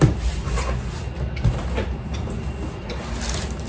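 Flaps of a large cardboard box being pulled open and pushed back by hand: two sharp knocks at the start and another about halfway, with softer cardboard handling noise between.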